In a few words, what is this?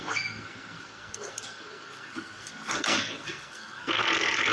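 rattle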